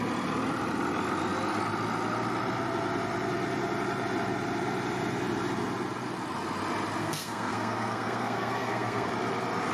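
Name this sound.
tractor engine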